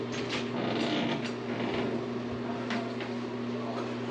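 Interior door knob turned and latch clicking, the door swung open with a creak and the knob handled, over a steady hum.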